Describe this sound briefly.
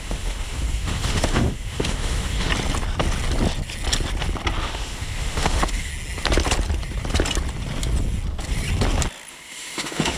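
Mountain bike ridden fast down a rough dirt and rock trail: wind noise on the bike-mounted microphone with steady knocks and rattles of the bike over roots and rocks and the tyres scraping the dirt.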